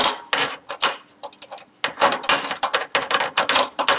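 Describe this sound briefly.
A screwdriver driving screws through a graphics card's metal bracket into a computer case.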